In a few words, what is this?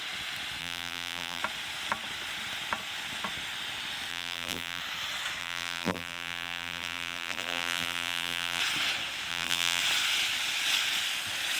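frying food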